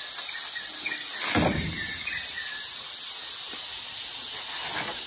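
Steady high-pitched insect chorus of crickets or similar night insects, with one dull thump about one and a half seconds in.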